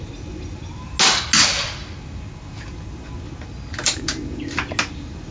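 A single rifle shot about a second in, with a ringing tail and a second sharp crack a moment after it. Several quieter clicks follow near the end.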